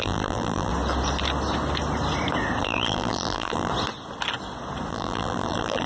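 Light plastic clicks and taps as the red screw cap and nozzle of an empty 100 ml plastic bottle are handled and fitted, with one sharp click about three and a half seconds in.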